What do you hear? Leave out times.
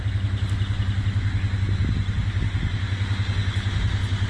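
Diesel locomotive engine approaching the crossing: a steady low throbbing drone that grows gradually louder.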